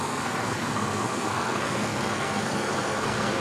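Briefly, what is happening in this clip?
Freight train of steel coal gondola cars rolling past.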